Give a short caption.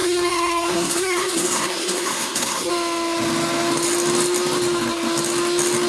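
Electric hand mixer running at a steady speed, its beaters stirring flour into a whipped-egg sponge batter.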